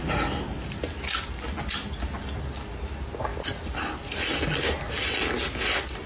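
Close-miked eating sounds: a home-made shredded potato and carrot pancake being handled, bitten and chewed. A few sharp mouth clicks come first, then a denser run of chewing noise from about four seconds in.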